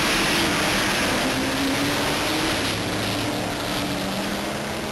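Race cars' V8 engines running at speed along the circuit, very loud, the engine note sliding slowly down as the cars go by.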